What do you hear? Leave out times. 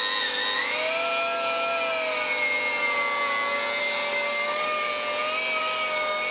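Blackridge air die grinder with a wire wheel brush spinning against sheet-metal bodywork, a steady whine whose pitch sags and recovers as the wheel is pressed into the metal.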